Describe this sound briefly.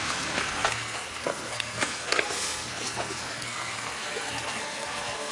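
Onion-tomato masala sizzling in a clay pot over a wood fire: a steady hiss with scattered crackles and pops.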